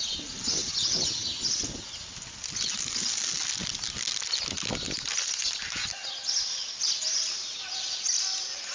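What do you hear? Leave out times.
Small birds chirping and twittering continually.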